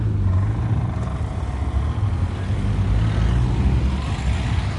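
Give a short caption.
A car driving, heard from inside the cabin.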